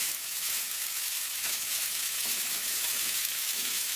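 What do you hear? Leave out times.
Spaghetti and sliced Japanese leeks sizzling in a frying pan while being stir-fried with chopsticks: a steady frying hiss with irregular light knocks and scrapes as the chopsticks toss the noodles against the pan.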